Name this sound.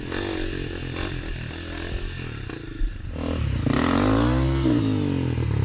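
motorcycle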